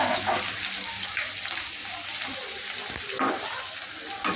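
Paneer pieces frying in hot mustard oil, a steady sizzle, with a few sharp taps and scrapes of the spatula against the pan as the pieces are turned to brown them.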